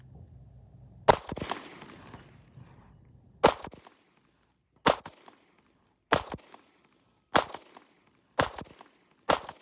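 Walther PPS M2 9mm pistol firing seven shots, about one to two seconds apart, each a sharp crack with a short echo.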